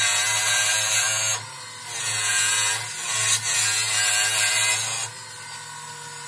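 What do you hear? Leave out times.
Wood lathe spinning a canary wood handle blank while a turning gouge cuts it, a steady motor hum under a hissing, scraping cut.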